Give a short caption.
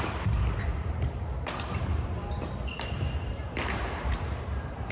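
Badminton rackets hitting a shuttlecock in a doubles rally.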